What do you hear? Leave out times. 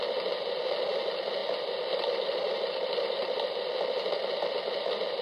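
Steady rain: an even hiss with small irregular ticks of falling drops.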